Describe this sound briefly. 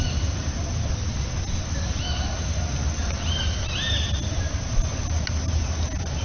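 Steady high-pitched insect trill.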